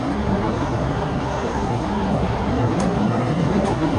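Steady low outdoor background rumble, with a faint high thin tone early on and a couple of faint ticks near the end.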